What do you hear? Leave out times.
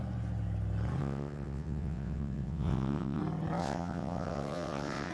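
Off-road 4x4 engine revving.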